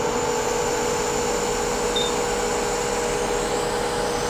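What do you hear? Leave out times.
Hot-air rework station blowing steadily, a constant rushing whir with a steady hum, while it heats the memory chip on a flash drive board to reflow its solder.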